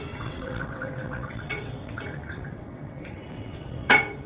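Hot milky kashaya pouring from a saucepan through a small metal tea strainer into cups, then dripping from the strainer. Near the end come two sharp metal clinks about a third of a second apart, the strainer knocked against the pan's rim.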